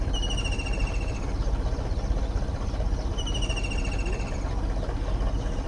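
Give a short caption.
Tractor diesel engine running steadily while it powers a pulley-driven water pump.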